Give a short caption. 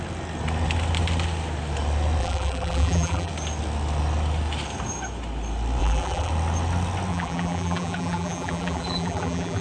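Caterpillar D6R XL bulldozer's diesel engine running under load while it pushes soil and brush, its pitch shifting as the load changes.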